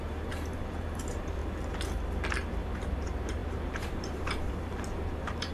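Close-miked chewing of a bite of frozen cheesecake: scattered soft, irregular mouth clicks and smacks over a steady low hum.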